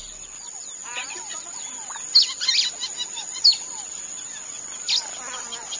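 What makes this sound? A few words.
birds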